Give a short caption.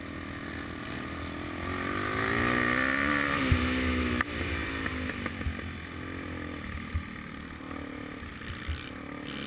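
Suzuki DRZ400SM's single-cylinder four-stroke engine under way, revs rising and falling as the rider accelerates and eases off.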